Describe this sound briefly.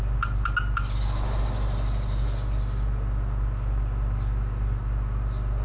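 Steady low electrical mains hum with a buzz of its multiples.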